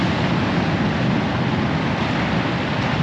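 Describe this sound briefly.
Sea swell washing and breaking against shore rocks.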